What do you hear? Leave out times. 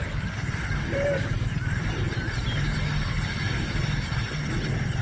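Wild animal calls.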